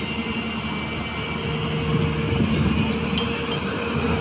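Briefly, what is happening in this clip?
Hyundai crawler excavator's diesel engine running under load with a steady hydraulic whine as the boom digs and swings.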